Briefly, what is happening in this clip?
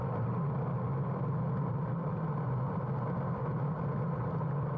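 Steady wind rush and road noise on a bicycle-mounted action camera's microphone, riding at about 35–40 km/h, with a few faint clicks.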